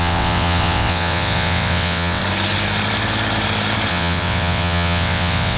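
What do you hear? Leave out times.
A heavy tractor engine running steadily.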